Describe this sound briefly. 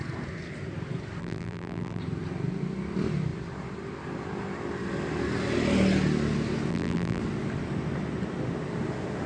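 Road traffic passing close by.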